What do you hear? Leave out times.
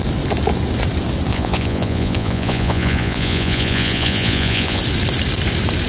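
Steak sizzling in butter in a frying pan over a wood campfire, with the fire crackling and popping throughout.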